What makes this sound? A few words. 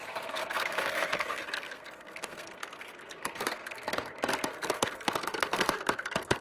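marbles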